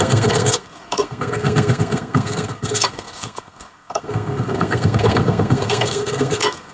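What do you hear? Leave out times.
A sharp chisel scraping excess cured glue off the steel top slide of a lathe. It comes as faint bouts of short scraping strokes, with pauses between.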